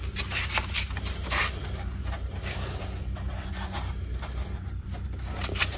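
Old, crumbling covering being peeled and picked off a car's quarter window trim panel by hand: irregular dry scratching, rustling and small tearing sounds, over a steady low hum. The skin is falling apart and comes away with almost no pressure.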